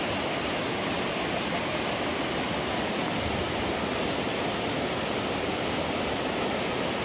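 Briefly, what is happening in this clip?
Shallow, fast-flowing mountain river rushing steadily over stones and small rapids.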